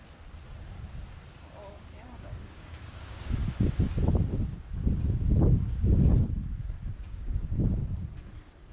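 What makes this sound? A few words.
wind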